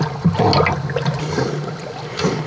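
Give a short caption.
Water gurgling and sloshing against a camera held at the waterline, stirred by a Newfoundland dog paddling past, with irregular splashy clicks over a steady low hum.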